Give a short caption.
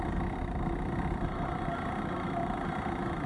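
Steady, loud city street noise with a low rumble, as picked up by a moving bike-mounted camera.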